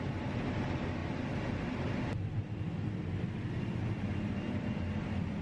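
John Deere combine running while harvesting standing corn: a steady, dense machine drone with a low hum, with a slight shift in the sound about halfway through.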